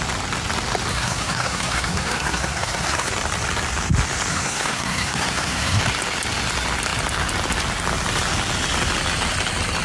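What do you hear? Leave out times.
Steady rain falling on a wet street and pavement, a constant even patter of drops.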